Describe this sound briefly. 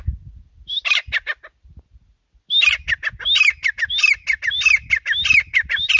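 Grey francolin calling.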